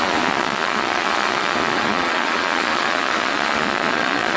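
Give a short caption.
A motor grader's heavy diesel engine running steadily while it grades gravel.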